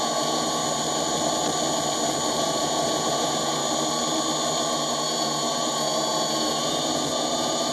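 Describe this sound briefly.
Multirotor drone's motors and propellers whirring steadily with a high-pitched whine, heard close up from the camera it carries.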